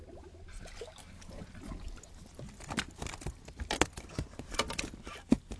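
Light splashing and dripping of water with a run of small clicks and taps, busier in the second half, and one sharper knock near the end.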